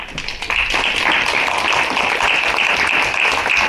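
A roomful of people applauding, the clapping starting and filling in within the first second.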